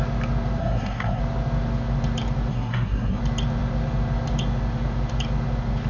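Computer mouse button clicking as objects are shift-clicked one by one: a dozen or so short, light clicks, several coming in close pairs, over a steady low hum.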